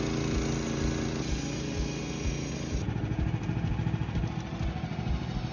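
Gasoline engine of a portable bandsaw mill running steadily, its tone shifting about three seconds in.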